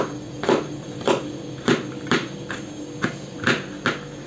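Kitchen knife chopping garlic cloves finely on a plastic cutting board: about nine sharp taps of the blade on the board, roughly two a second, stopping shortly before the end.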